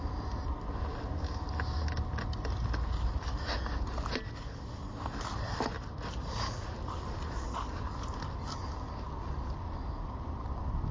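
Steady low rumble of wind buffeting an outdoor action-camera microphone. About halfway through come two sharp clicks a second and a half apart, with a few fainter ticks around them, as the camera and gear are handled.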